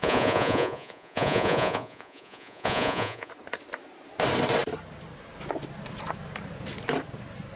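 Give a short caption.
Stones being picked up and dropped into a metal wheelbarrow tray.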